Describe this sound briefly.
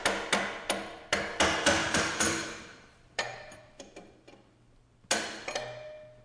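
Hammer striking a steel drift against a motorcycle rear shock's preload lock ring.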